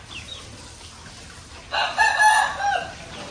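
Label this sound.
chicken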